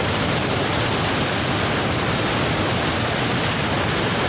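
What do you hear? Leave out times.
Steady rush of a high-pressure jet of water blasting from a large dam discharge valve's outlet pipe and crashing into the water below.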